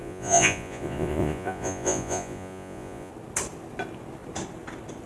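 Scattered faint clicks of a metal fork against a dinner plate, with soft chewing, as someone eats.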